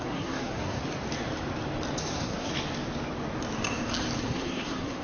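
Small crystal stones jiggled in the hands, clicking and clinking lightly against each other a few times over a steady background hiss.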